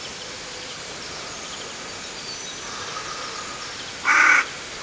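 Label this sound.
crow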